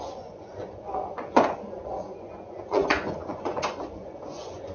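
About four light clicks and knocks, spread over several seconds, from a power plug and cord being handled and fitted into the back of an air-cushion film machine's plastic housing.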